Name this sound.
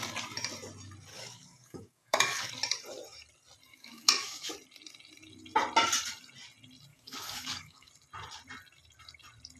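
spoon stirring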